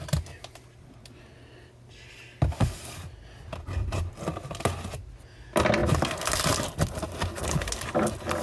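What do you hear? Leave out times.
Scissors cutting into clear packing tape on a cardboard box, with irregular crackling, scraping and tearing of the tape and rustling as the box is handled.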